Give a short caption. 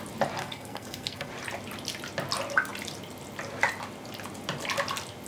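Soup being stirred with a spoon in a multicooker's inner bowl: the liquid sloshes and splashes, with irregular light clicks of the spoon against the bowl.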